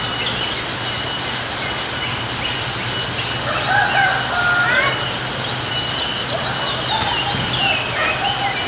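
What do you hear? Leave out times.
Rural birdsong: scattered small-bird chirps.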